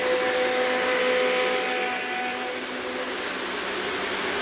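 O-scale model trains running past on three-rail track: a steady whir of motors and wheels, with a held whine that fades out a little over halfway through.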